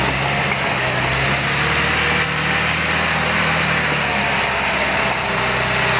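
Tractor engine running steadily at a constant low speed.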